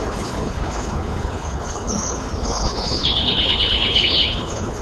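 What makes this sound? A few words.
ambient noise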